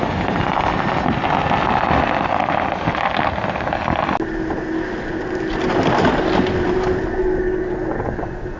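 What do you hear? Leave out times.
Jeep Wrangler Rubicon 4xe crawling along a snowy off-road track: tyres crunching over snow with many irregular crackles and clicks under a faint steady hum.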